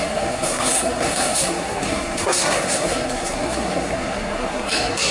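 Steady hum of a small restaurant's dining room, with a few brief knocks and clatters on top, the loudest about two and a half seconds in.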